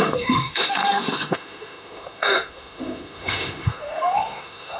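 Wooden spoon knocking against a metal saucepan while stirring a thick stew: a few sharp separate clinks, the loudest about two and a half seconds in.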